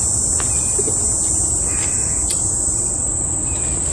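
Steady high-pitched chorus of insects in woodland, an unbroken drone, with a single sharp click about two and a half seconds in.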